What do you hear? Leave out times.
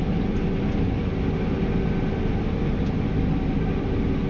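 New Holland CR5.85 combine harvester heard from inside its cab while harvesting: engine and threshing machinery running under load as a steady, unbroken drone with a few held tones.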